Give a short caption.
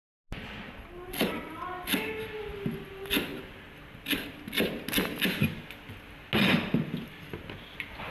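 Steel cleaver chopping lemongrass and root slices on a wooden cutting board: a series of sharp, irregular chops.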